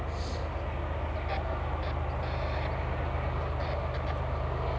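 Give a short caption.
Diesel locomotives of an approaching CSX freight train running, a steady low engine drone with a rumble that grows gradually louder as the train nears.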